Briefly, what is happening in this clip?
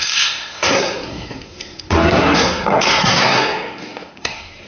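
A hammer driving nails into a wooden workbench to hold a lead-came glass panel in place.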